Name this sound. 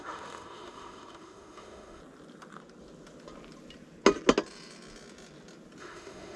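cooking pot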